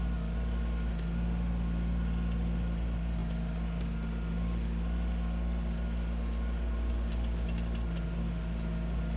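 Kubota compact tractor's diesel engine running steadily while it powers the BH77 backhoe digging, with a few faint clicks over the engine hum.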